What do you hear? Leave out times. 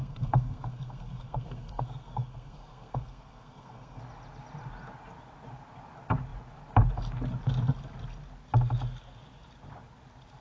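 Low thumps and sharp knocks on a plastic fishing kayak while an angler fights and lands a hooked smallmouth bass.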